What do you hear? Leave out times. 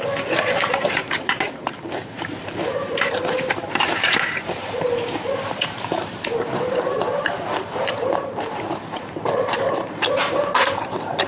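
Eating sounds: a metal spoon clinks and scrapes irregularly against a metal tray, with mouth sounds of slurping and chewing in between. Short pitched sounds are also heard at times.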